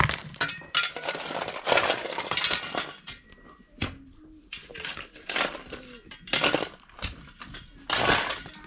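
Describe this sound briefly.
Pickaxe and shovel digging stony soil: sharp blows of metal on rock.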